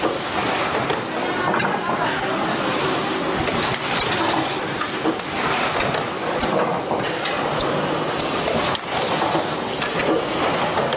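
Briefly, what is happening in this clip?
Automatic chocolate snack-pack filling and packing machine running: a steady, dense mechanical clatter with frequent small clicks and knocks.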